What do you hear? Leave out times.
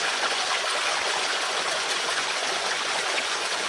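Steady sound of running water, as of a small stream.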